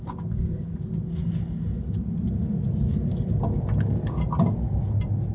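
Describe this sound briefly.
Hand tools clicking and clinking against metal as the starter mounting bolts are run in and tightened under the car.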